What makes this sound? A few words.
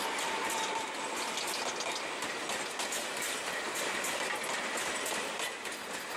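steam train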